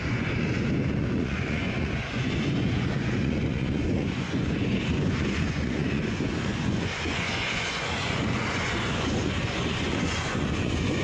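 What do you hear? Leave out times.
Airliner engines running loud and steady as an aircraft passes.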